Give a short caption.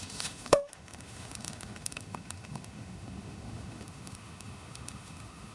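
Wood campfire crackling and popping.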